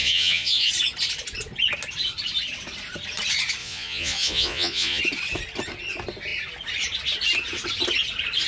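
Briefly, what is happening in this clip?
Budgerigars chattering and chirping without a break, many birds overlapping in a dense, high warble.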